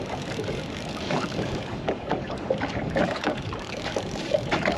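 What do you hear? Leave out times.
Choppy water slapping against the hull of a small open boat: irregular splashes and knocks over a steady rush of wind on the microphone.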